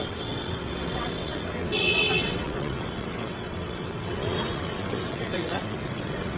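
Street traffic noise with a vehicle horn sounding loudly about two seconds in, and a shorter honk a couple of seconds later.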